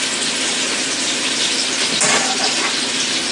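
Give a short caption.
Chicken pieces frying in oil in a pan, a steady sizzle.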